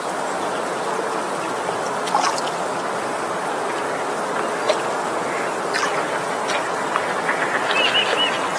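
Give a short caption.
Small sea waves washing steadily onto a sandy beach.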